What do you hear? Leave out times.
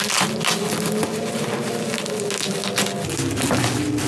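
Plastic bubble wrap and paper packing crinkling, crackling and tearing in uneven bouts as wrapped ceramic dishes are unwrapped by hand.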